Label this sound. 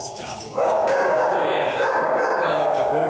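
dogs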